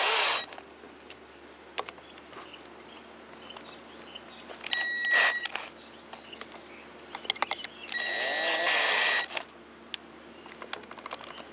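Power driver spinning mounting nuts down in three short runs, each a high motor whine about a second long, near the start, about four and a half seconds in, and about seven and a half seconds in. Small clicks and knocks of handling in between.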